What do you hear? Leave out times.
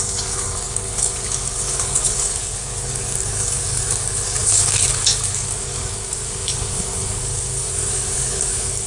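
Pempek dough balls sizzling in hot oil in a wok as they are dropped in one by one, with scattered pops and crackles.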